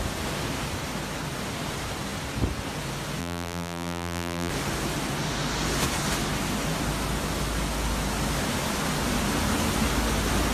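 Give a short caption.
Hurricane winds of about 160 to 170 miles an hour with driving rain.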